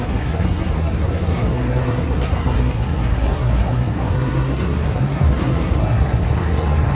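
Steady road traffic: cars and a double-decker bus running along a busy city road, a continuous low rumble.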